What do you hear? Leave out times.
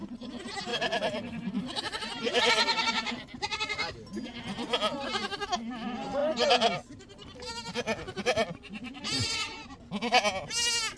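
A flock of goats bleating, with many quavering calls overlapping one after another.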